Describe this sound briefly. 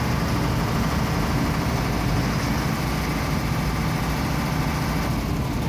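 Diesel V8 engine of an Iveco 260.30 6x6 tipper truck idling steadily.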